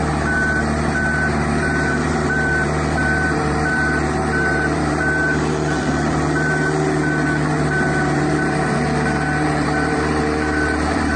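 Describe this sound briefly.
Marine Travelift boat hoist on the move: its travel alarm beeps at an even on-off rate over the steady hum of the lift's engine.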